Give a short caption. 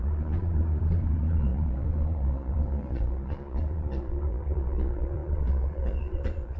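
Bilevel commuter train running past at close range: a steady low rumble of engine and wheels on the rails.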